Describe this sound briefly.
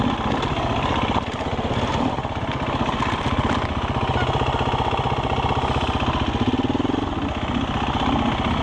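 Enduro motorcycle's single-cylinder engine running at low revs, heard close up from the bike. The revs rise and fall under the throttle as it climbs a rocky trail.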